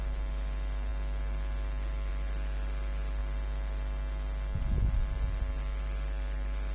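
Steady electrical mains hum with faint hiss in the microphone line. A brief low noise about four and a half seconds in.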